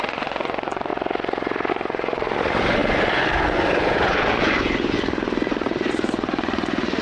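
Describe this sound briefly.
Mi-24P Hind attack helicopter flying a display: its twin turboshaft engines and the rapid beat of its main rotor, loud and continuous.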